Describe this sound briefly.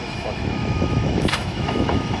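Rail vehicle rumbling along the yard tracks as it approaches, growing louder.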